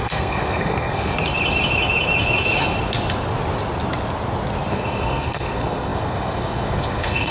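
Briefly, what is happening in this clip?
Sharp clicks of climbing-stick gear and a carabiner being handled on the tree.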